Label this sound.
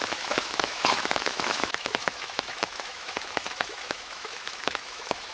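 stream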